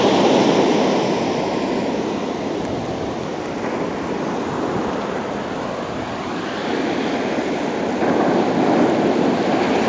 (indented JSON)
{
  "title": "Kijkduin, Nederlands - The sea",
  "date": "2019-03-30 10:10:00",
  "description": "Kijkduin, the sea at Zuiderstrand",
  "latitude": "52.07",
  "longitude": "4.22",
  "timezone": "Europe/Amsterdam"
}